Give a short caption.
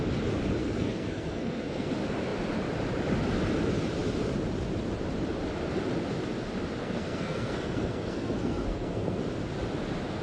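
Lake Superior waves breaking against a rocky shoreline.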